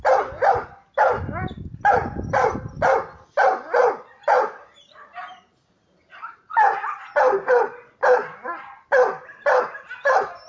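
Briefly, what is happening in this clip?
Dog barking over and over, short sharp barks in quick runs of two or three.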